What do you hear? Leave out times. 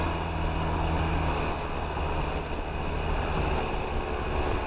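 Steady engine drone and wind and road rush from a Suzuki Burgman 650 scooter cruising at road speed.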